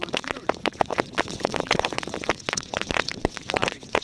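Heavy rain striking the camera and its microphone during a thunderstorm: rapid, irregular sharp taps, several a second.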